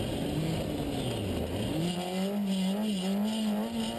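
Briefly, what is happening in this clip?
Kawasaki ZX-10R inline-four motorcycle engine in a sand-rail buggy running hard at high revs under way.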